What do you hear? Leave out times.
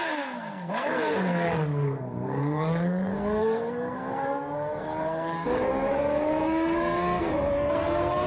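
Honda CB650R's inline-four engine through an aftermarket stainless full exhaust system, its note rising and falling several times with the throttle, with sudden jumps in pitch.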